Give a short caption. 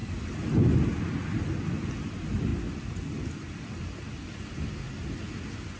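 Steady rain with thunder.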